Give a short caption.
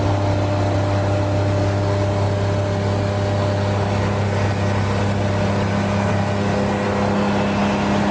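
Rotax 670 two-stroke twin engine and propeller of a Kitfox 3 light aircraft running steadily in flight, a loud, even drone with a deep hum, heard from inside the cockpit.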